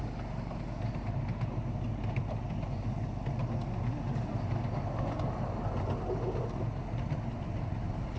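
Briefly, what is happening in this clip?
Miniature railway train running along its track.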